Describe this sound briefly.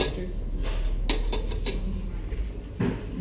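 Metal fork clinking and scraping against a ceramic plate while eating.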